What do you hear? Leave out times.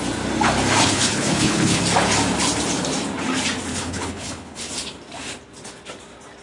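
Water splashing and sloshing in a plastic tub as an animal is washed by hand.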